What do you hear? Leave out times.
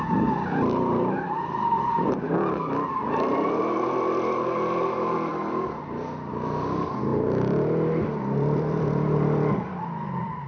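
A drift car's engine revving hard, rising and falling again and again, as the car slides sideways with its tyres spinning and squealing.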